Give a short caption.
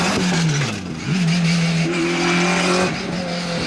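Rally cars at full stage pace: engines revving hard, the note climbing through each gear and dropping back at the shifts and under braking.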